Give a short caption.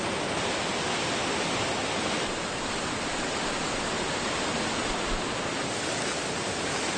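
Water of a small waterfall cascading over granite boulders, a steady rushing hiss.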